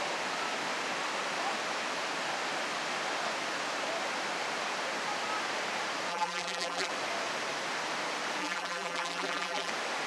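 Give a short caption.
Lake Trahlyta Falls, a waterfall cascading down stepped rock ledges, giving a steady, loud rush of water.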